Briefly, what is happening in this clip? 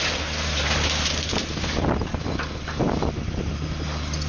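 Cat 325 hydraulic excavator's diesel engine running steadily while its bucket crushes and pulls apart the timber frame of a wooden house.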